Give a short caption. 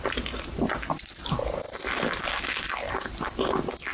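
Biting and chewing a chocolate cream-filled choux puff: soft crunches from the pastry shell and a dense run of quick mouth clicks.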